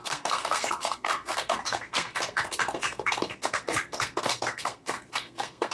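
A small group of people applauding, their separate claps dense and irregular, thinning out near the end.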